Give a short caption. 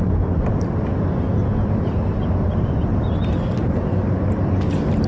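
Steady low rumble of wind buffeting the camera microphone over open water, with a faint low hum underneath and a few light ticks.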